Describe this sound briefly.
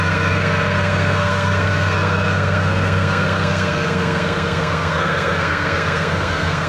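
Engines of heavy earth-moving equipment (wheel loader, bulldozer, dump trucks) running as a steady low drone, shifting in pitch a few times.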